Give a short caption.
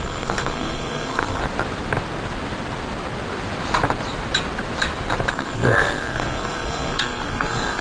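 Scattered light metallic clicks and taps of an adjustable wrench and a spanner on a moped's rear axle nut as they are fitted and worked.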